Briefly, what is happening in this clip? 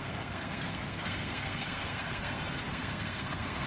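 Claas Lexion 8700 combine harvesting corn.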